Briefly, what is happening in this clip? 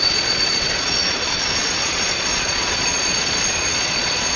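Loaded tank cars of a freight train rolling through a tight curve, their wheel flanges squealing against the rail over a steady rumble of wheels. The squeal holds several high steady pitches.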